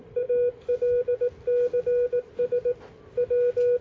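A Morse code beacon tone, one steady pitch keyed on and off in dots and dashes, spelling out the call "PALCS" and then the first letter of "PROJECT". There is a longer pause between the words about three seconds in.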